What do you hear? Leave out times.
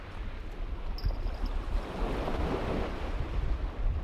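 Small waves breaking and washing over a shingle beach, rising and easing, with a steady low rumble of wind on the microphone.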